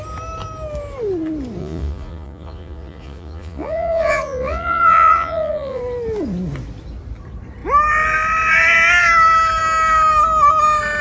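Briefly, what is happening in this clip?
Cats caterwauling at each other in a threat standoff: a run of long, drawn-out wavering yowls, several of them ending in a downward slide.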